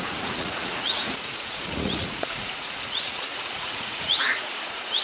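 Mallard ducklings peeping, short high falling notes every second or so, over a steady outdoor hiss of wind and water. A quick run of rapid high notes comes in the first second.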